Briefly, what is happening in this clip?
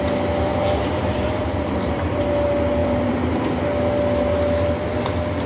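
Doosan crawler excavator's diesel engine running steadily under load as the boom lifts and the machine swings, with a steady high tone sounding over the low engine rumble.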